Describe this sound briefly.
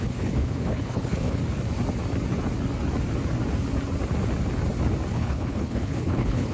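Speedboat running at speed: a steady engine hum under the rush of its wake and wind buffeting the microphone.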